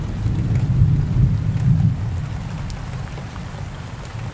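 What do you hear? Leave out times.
Steady rain with two rolls of thunder.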